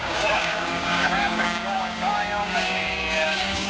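Four-cylinder dash-series race cars running on the track under caution, a steady engine sound with voices over it.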